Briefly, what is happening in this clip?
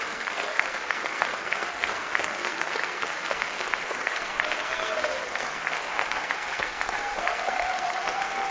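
Theatre audience applauding steadily, with a few voices calling out over the clapping.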